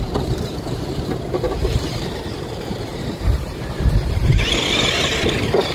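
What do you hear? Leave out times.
Tamiya Konghead 6x6 RC monster truck driving over rough ground.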